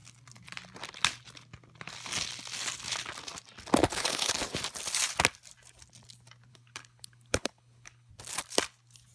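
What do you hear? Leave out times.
Clear plastic shrink wrap being torn and crinkled off a Blu-ray case, with sharp clicks and snaps from the plastic case being handled.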